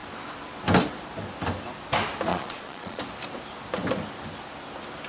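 Hollow plastic water tank of a concrete grinder knocking and scraping against the machine's frame as it is set back in place: one loud knock about half a second in, then a string of lighter knocks and clatters over the next few seconds.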